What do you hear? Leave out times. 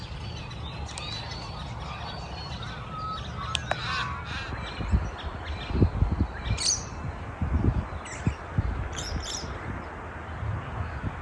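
Outdoor morning birdsong fading in: crows cawing and smaller birds chirping, over a low, gusty rumble on the microphone.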